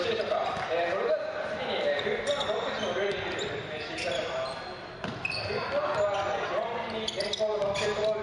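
A basketball bouncing on a hardwood gym floor during play, with players' voices ringing in the large hall.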